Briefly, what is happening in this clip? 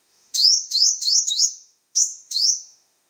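Male sunbird (sogok ontong) singing in a cage.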